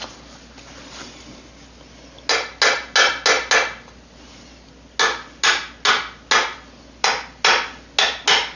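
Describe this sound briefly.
Small hammer tapping the edges of a Stihl MS660 chainsaw muffler down over its spark-arrestor screen, so the screen sits tight and seals.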